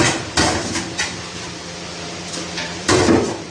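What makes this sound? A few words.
cooking pot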